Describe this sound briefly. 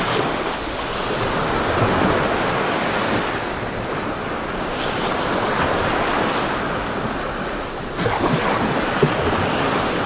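Black noise played as a sleep sound.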